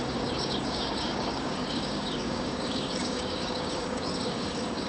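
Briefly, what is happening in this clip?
Small birds chirping over a steady outdoor background hiss.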